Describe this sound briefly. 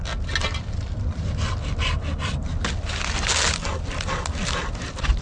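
Dry leaves and twigs crackling and rustling in irregular bursts, with scattered sharp snaps.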